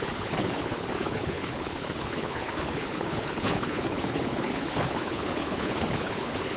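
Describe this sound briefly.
Black Hawk-family military helicopter hovering: a steady, dense noise from its rotors and turbine engines that holds level throughout.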